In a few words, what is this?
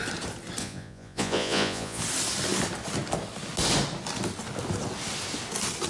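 cardboard box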